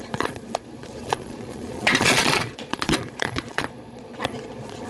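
Phone being handled right at its microphone: scattered clicks and taps, with a burst of rustling about two seconds in.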